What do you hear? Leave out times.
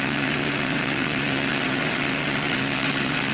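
A fire engine's motor running steadily while it pumps water to the hose line, with an even hiss over it from the spray and steam on the burning truck.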